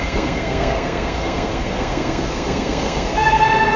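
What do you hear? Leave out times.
New York City subway train rolling slowly through the station, with steady wheel-on-rail rumble.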